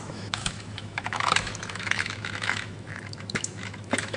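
Scattered light clicks and taps from a metal spoon and a plastic-capped fish sauce bottle being handled over a clay mortar while the sauce is poured onto the spoon.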